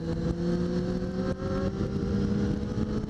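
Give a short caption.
Suzuki GSX650F's inline-four engine pulling at road speed, its revs climbing slowly and dropping back at a few gear changes, over steady wind rush.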